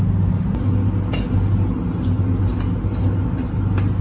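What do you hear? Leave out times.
Steady low hum, with a few faint knocks from a wooden spatula stirring cut vegetables in a pot.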